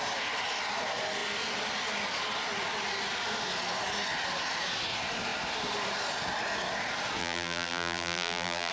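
Space Shuttle Main Engine (RS-25, liquid hydrogen and liquid oxygen rocket engine) firing on a test stand during a static test: a loud, steady, unbroken rush of exhaust noise.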